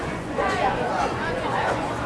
Aly., Ln., Tonghua St., Da’an Dist., Taipei City - Walking in the night market
Walking in a small alley, There are nearby temple festivals, Walking in the night market, Many vendors and snacks
Sony Hi-MD MZ-RH1 + Sony ECM-MS907